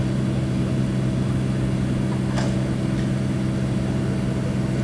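Steady machine hum made of several even low tones, like an engine or generator running on set, with a single sharp click about two and a half seconds in.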